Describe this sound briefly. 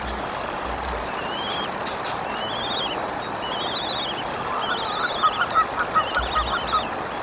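Downy bald eaglet peeping for food.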